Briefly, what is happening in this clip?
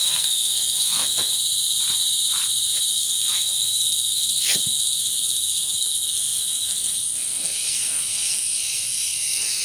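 Steady, high-pitched chorus of forest insects, two shrill tones held together.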